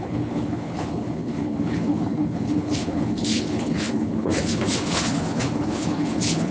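Weight-driven grandfather clock ticking, roughly once a second. There are extra light clicks and one louder knock about four seconds in, which sound like the clock being handled or bumped.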